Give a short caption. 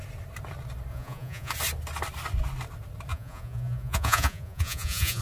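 A sheet of printer paper being folded in half by hand: scattered crackles and rustles as it is lifted and bent over.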